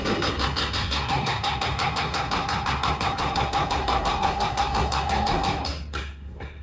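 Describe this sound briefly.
Hydraulic breaker on a Cat mini excavator hammering into a concrete floor.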